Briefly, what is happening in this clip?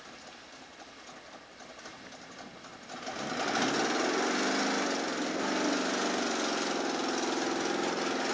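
Lifted Chevy pickup's engine revving hard in three long surges.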